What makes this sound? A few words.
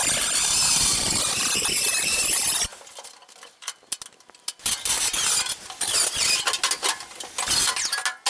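angle grinder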